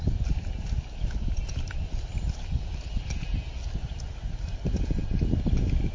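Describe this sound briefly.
Hands mixing chopped raw sea cucumber with onion and vinegar in a small bowl, with soft wet clicks and squelches, over a low uneven rumble.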